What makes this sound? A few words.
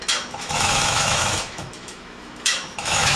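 power tool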